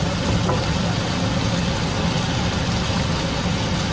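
Chicken cooking in a pan: a steady sizzling hiss, with a low hum underneath and a single click about two-thirds of a second in.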